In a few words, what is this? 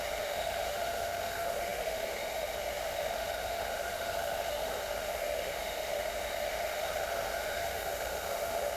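hair dryer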